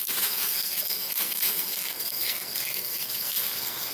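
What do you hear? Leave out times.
Oberhasli goat browsing on weeds close by: soft, irregular snaps and rustles of leaves and stems being torn off and chewed.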